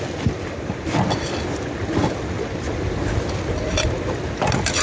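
Gear being handled in a rucksack and dry bag over the steady rush of a stream: scattered rustles and knocks, then a quick cluster of sharp clicks near the end as a steel bowl is lifted out.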